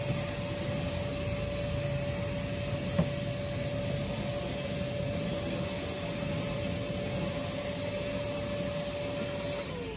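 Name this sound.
vacuum cleaner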